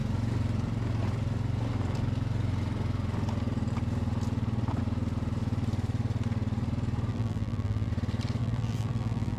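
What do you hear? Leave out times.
Four-wheeler (ATV) engine running steadily under way, with a few light knocks.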